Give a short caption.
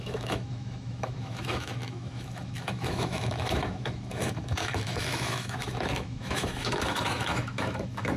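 Clear hard-plastic clamshell packaging crackling and clicking as it is pried apart by hand.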